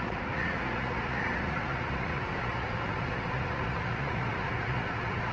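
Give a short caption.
A steady low hum over a constant haze of background noise, unchanging throughout.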